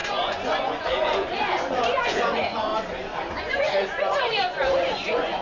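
Chatter of several people talking over one another, with no single voice clear.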